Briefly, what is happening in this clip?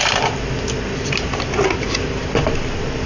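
Paper card being handled in the hands.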